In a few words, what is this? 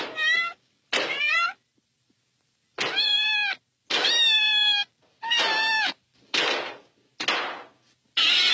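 cat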